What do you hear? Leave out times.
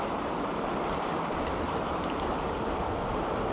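Steady rush of the East River's current, an even, unbroken sound of flowing water.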